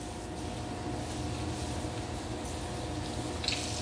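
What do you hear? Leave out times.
Commercial spiral dough mixer running steadily, its motor humming, while the spiral hook kneads bread dough and the dough slaps wetly against the stainless steel bowl in many short, irregular smacks.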